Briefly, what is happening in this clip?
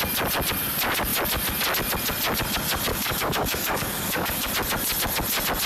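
Huge nine-cylinder diesel engine running loud, with a rapid, uneven volley of sharp exhaust firing beats.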